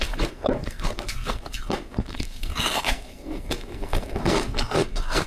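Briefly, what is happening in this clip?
Frozen passion fruit ice being bitten and chewed close to the microphones: a dense, continuous crackle of crunching, with several louder bites spread through it.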